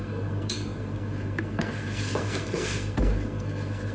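A few soft, wet clicks from a raw geoduck being handled and bitten into, with a louder thump about three seconds in, over a steady low hum.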